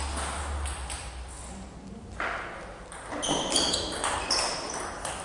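Table tennis ball clicking off the paddles and table as a point starts, a run of sharp ticks about three seconds in.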